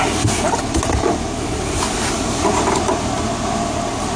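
Plastic clicks and knocks of a scan tool's connector being handled at the OBD-II diagnostic port under the dashboard, a handful in the first second and a half, then only a faint steady background.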